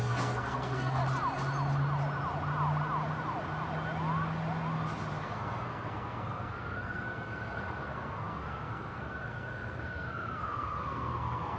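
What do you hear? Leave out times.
Emergency-vehicle siren.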